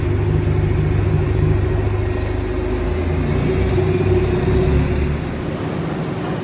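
Steady low mechanical hum and rumble of metro station machinery with a constant tone, quietening somewhat about five seconds in.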